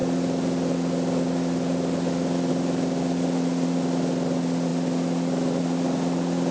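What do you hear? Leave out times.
Light aircraft's piston engine running steadily at low power while the taildragger taxis, an even drone with no change in pitch.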